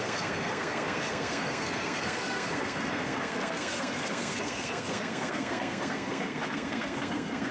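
Freight train's boxcars and covered hoppers rolling past, a steady rattle and rumble of steel wheels on the rail with faint repeated clicking over the rail joints.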